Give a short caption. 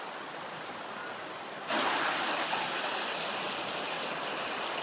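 Shallow mountain stream rushing and splashing over smooth rock slabs in a steady wash of water noise.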